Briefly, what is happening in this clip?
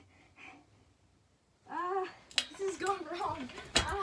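A child's wordless voice sounds during rough-housing on a bed.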